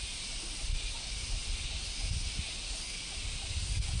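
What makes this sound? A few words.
insects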